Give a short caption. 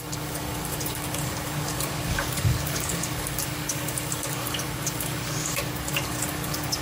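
PetSafe Drinkwell 2-gallon pet water fountain running: water trickling from the spout into the bowl over a steady pump hum.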